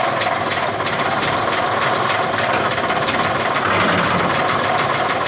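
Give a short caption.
Engine of a vintage Midland Red single-deck bus running steadily at tickover.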